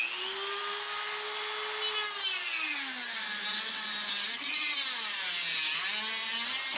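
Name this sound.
rotary tool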